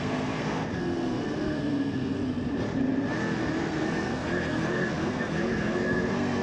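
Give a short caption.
Crate Late Model dirt race car's V8 engine at race pace, heard from inside the cockpit.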